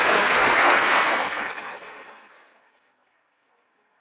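Audience applauding, the clapping fading out steadily from about one and a half seconds in until it is gone about three seconds in.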